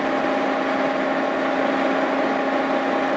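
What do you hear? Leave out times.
Cincinnati milling machine running steadily with an 8-inch face mill spinning, taking a light two-thousandths skim cut across a Willys L-134 flathead cylinder head. It is an even machine hum with a few held tones and no change in level.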